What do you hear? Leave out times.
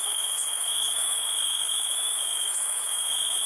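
Night-time chorus of crickets and other insects.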